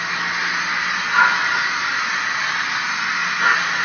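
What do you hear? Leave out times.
HO scale model steam locomotive's steam sound: a steady hiss with three short chuffs, as the engine starts to creep forward.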